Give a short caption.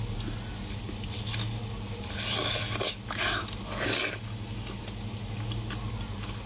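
Wet chewing and lip-smacking of a person eating soft lamb brain wrapped in tripe, with scattered short clicks and squelches over a steady low hum.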